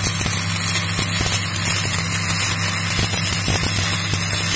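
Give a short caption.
Stick (shielded metal arc) electrode burning continuously in the root pass of a butt joint: the arc's steady crackling hiss, over a steady low hum.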